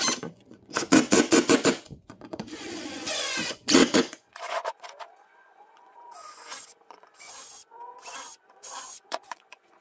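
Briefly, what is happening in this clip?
DeWalt cordless drill boring pilot holes and driving screws into treated pine slats.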